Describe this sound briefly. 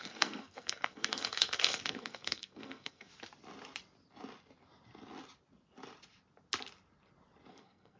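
Snack bag crinkling as Red Leicester Cheesies, baked crunchy cheese pieces, are tipped straight from the bag into the mouth.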